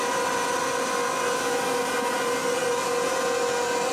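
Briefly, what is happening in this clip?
Zerotech Dobby pocket drone's four small motors and propellers giving a steady high whine while it holds a hover.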